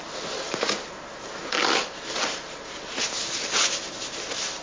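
A string of short rustling and scraping handling noises at a kitchen work counter. A few sharp clicks come just before a second in, and the loudest rustle comes at about two seconds.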